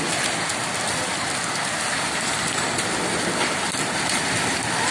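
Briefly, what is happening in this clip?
Hailstorm: heavy rain hissing steadily, with a few sharp ticks of hailstones striking.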